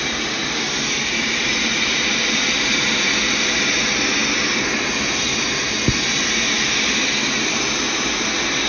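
Hoover Power Scrub XL carpet cleaner running, its suction motor pulling water up out of a fabric couch cushion through the upholstery hand tool: a steady rushing hiss. A brief click about five and a half seconds in.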